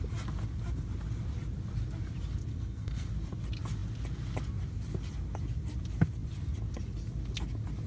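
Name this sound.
puppy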